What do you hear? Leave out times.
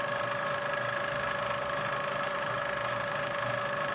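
Bridgeport milling machine running.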